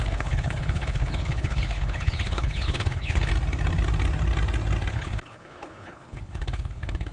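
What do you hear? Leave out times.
Tractor engine running steadily with a deep, heavy low end.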